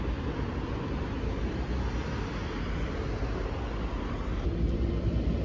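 Steady outdoor street noise: a low rumble of passing traffic with wind on the microphone. It starts abruptly a moment in.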